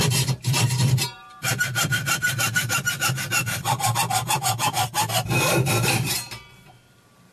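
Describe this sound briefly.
Hand hacksaw cutting square metal tubing clamped in a vise: rapid back-and-forth strokes in several runs with short breaks.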